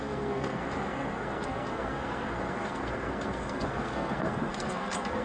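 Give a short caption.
Off-road vehicle driving along a dirt trail: steady engine and tyre noise on gravel.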